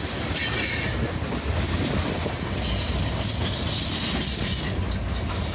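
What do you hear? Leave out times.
Loaded freight cars rolling past close by on a curve. Their steel wheels squeal in high, shifting tones over a steady low rumble, with scattered knocks from the wheels and couplers.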